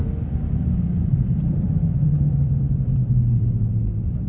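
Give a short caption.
Ford Focus RS engine heard from inside the cabin, climbing in pitch under acceleration and falling away as the car brakes for corners, several times over.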